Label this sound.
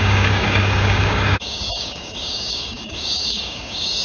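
diesel railcar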